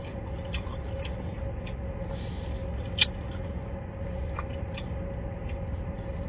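A person biting and chewing a fried chicken wing whose crust is soft rather than crispy, with scattered small wet clicks, one sharper about three seconds in. A steady low hum of the car interior runs underneath.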